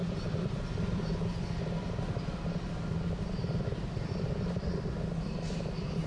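A steady low rumble with a constant hum, unchanging throughout.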